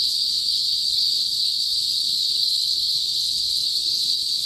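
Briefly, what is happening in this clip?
Cicadas (kuliglig) singing in the trees: one continuous, loud, high-pitched buzz that holds steady without a break.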